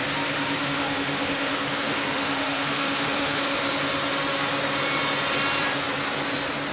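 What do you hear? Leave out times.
Weinig Conturex CNC woodworking machining centre running: a steady drone from its spindles and dust extraction.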